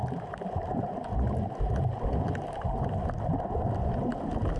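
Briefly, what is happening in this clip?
Muffled water noise picked up by a camera held underwater: sloshing and gurgling, with irregular low thumps and small clicks.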